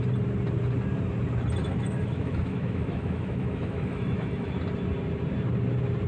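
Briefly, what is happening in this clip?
Inside the cabin of a tour bus cruising on a highway: a steady drone of engine hum mixed with road and wind noise, holding an even pitch at constant speed.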